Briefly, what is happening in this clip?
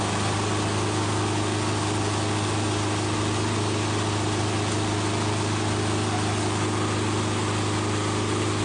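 Multi-purpose chopper-shredder machine running steadily, a constant low drone with a mechanical hum above it, while it chops green plant material.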